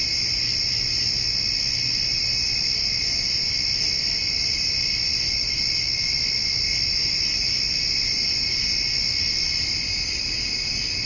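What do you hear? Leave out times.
Summer evening chorus of crickets and grasshoppers: a steady, unbroken shrill trilling at several high pitches at once. A faint low hum runs underneath.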